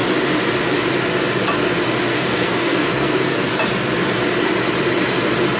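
Hot oil sizzling steadily as sesame-coated mung bean balls deep-fry in a pot, with a few light clicks of the serving utensil about one and a half and three and a half seconds in.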